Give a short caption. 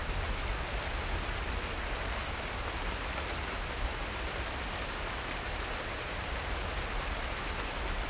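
Steady rain falling during a thunderstorm.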